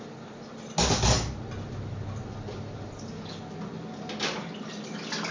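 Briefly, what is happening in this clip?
Washing up by hand at a kitchen sink.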